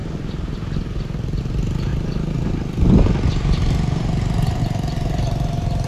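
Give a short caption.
Steady low rumble of motor traffic from a nearby road.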